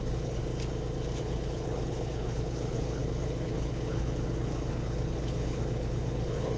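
Generator engine running steadily, a constant low hum with a fixed pitch.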